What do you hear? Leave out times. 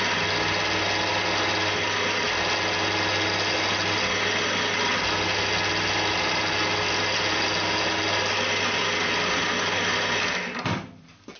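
Milling machine running steadily with its cutter working into a metal soft-jaw blank: a dense machine whine with several steady tones over the cutting noise.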